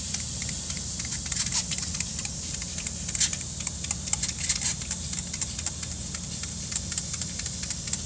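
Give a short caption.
Baking soda fizzing with a dense, fine crackle as distilled vinegar is sprayed onto it: the acid–base reaction foaming. The spray bottle's trigger squirts in several sharp bursts on top.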